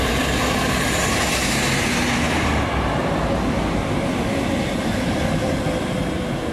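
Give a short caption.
City road traffic: buses and cars passing on a busy avenue.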